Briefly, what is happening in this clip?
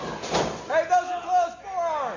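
Wrestling in a ring.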